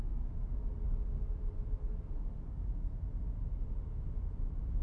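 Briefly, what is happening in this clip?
Cabin sound of a BMW 535i (F10) with its turbocharged straight-six cruising: a steady low rumble of engine and road noise.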